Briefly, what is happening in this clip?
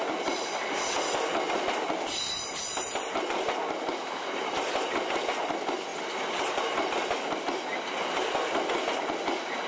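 Freightliner coal hopper wagons rolling past at close range.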